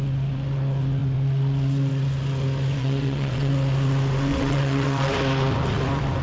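Commercial walk-behind lawn mower's engine running steadily under load while cutting overgrown grass. It grows louder as the mower comes close, about four and a half seconds in.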